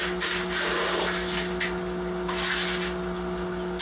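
Gravelly bonsai soil being scooped from a bowl and poured into a bonsai pot: short gritty rustles and scrapes in the first second or so and again near the middle, over a steady low electrical hum.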